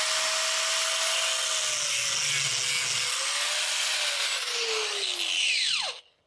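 Angle grinder with a cut-off wheel running at speed, used to slice an exhaust manifold flange to free a broken stud. It is switched off about five and a half seconds in, and its whine falls as the wheel spins down. A light click follows near the end.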